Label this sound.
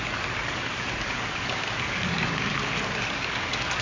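hiss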